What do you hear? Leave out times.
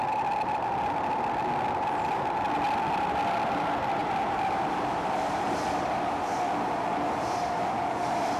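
Singapore MRT electric train heard from inside the carriage as it pulls away.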